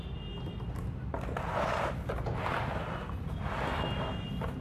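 A hand mixing oily, spice-coated raw mango pieces in a plastic tub: starting about a second in, a run of rustling, squishing swishes about once a second as the pieces are turned over, over a steady low hum.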